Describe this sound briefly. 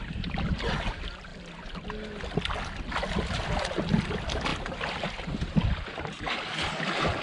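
Water splashing and sloshing in uneven strokes, with wind buffeting the microphone in low thumps.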